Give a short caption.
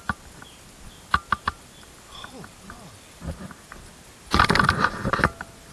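Footsteps in rubber boots on a narrow wooden plank boardwalk: scattered irregular knocks on the boards.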